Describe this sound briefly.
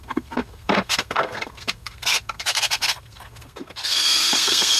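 Irregular knocks and clatter of a plastic five-gallon bucket being handled.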